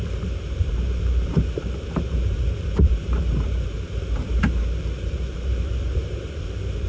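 Several scattered knocks and clunks of parts being handled while a heater core is worked out of a semi truck's dash, the loudest about two and a half seconds in, over a steady low rumble.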